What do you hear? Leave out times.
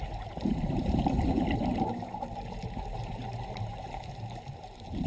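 Scuba regulator breathing heard underwater.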